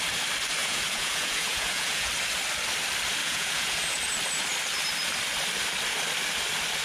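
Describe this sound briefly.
Forest brook flowing with a steady, even rush of water.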